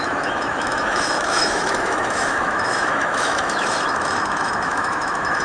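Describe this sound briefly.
Spinning reel being worked while a hooked mullet is played: a faint mechanical whirr with light clicking from the reel's gears and drag.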